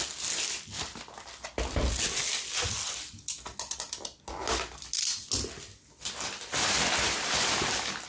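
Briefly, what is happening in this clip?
Foil-wrapped Upper Deck CHL Hockey card packs crinkling in irregular bursts as they are pulled by hand out of the cardboard hobby box and set down, with a few light knocks from handling.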